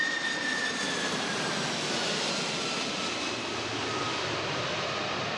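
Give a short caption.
Boeing 747-400F's four turbofan engines on a low landing approach.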